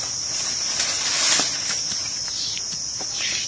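A steady high-pitched insect drone, with soft scraping as hands gather ground chilli paste off a stone grinding slab and a few small clicks.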